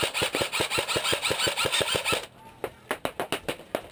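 Airsoft gun firing a rapid string of shots, about seven a second, for two and a half seconds, then a slower string of single shots.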